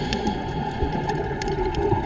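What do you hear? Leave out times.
Scuba regulator breathing underwater.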